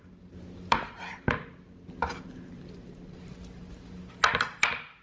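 A knife cutting through pork shoulder and striking a wooden cutting board: a handful of sharp, irregular knocks, three of them close together near the end.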